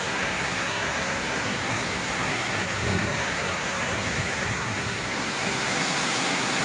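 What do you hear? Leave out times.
Waterfall cascading over travertine rock steps: a steady, loud rush of falling water whose tone shifts slightly a few times, with one brief low thump late on.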